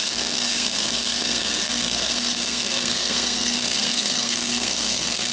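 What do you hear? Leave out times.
Self-shielded flux-core arc welding from a small 110-volt welder with .035 wire, laying a straight drag bead.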